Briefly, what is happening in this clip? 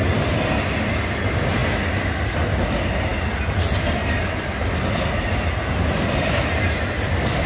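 Florida East Coast Railway intermodal freight train passing close by: a steady rumble of steel wheels on the rails as well cars loaded with stacked containers and trailers roll through, with scattered clicks as the wheels cross rail joints.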